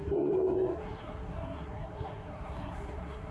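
A short blast of a freight locomotive's multi-note air horn, sounding a chord for under a second, from Norfolk Southern #4162 approaching. A low steady rumble runs underneath.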